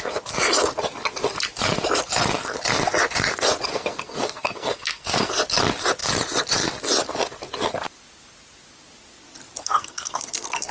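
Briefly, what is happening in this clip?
Close-miked crunchy bites and chewing of super-sweet corn on the cob, the kernels snapping off in quick succession.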